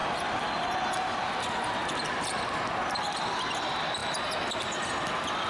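Basketball game on a hardwood court in a large, echoing hall: a steady din of the hall with a ball bouncing and many short, high sneaker squeaks.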